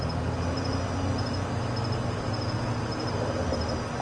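Crickets chirping faintly in an even, repeating rhythm at one high pitch, over a low steady hum.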